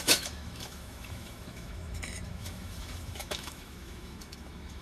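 Light clicks and clinks of a metal oil pump part being handled: one sharp click about a third of a second in, a short scrape about two seconds in and a few faint clicks later. A low steady rumble runs underneath.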